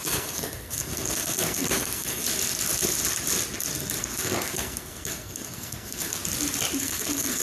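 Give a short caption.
Plastic mailer bag being pulled open and handled, rustling and crinkling with irregular sharp crackles.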